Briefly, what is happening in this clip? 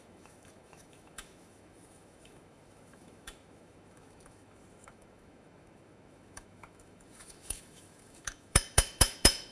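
Ratchet wrench with a 4 mm hex bit working a crankshaft position sensor bolt.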